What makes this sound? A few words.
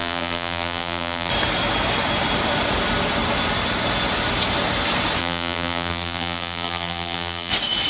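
machinery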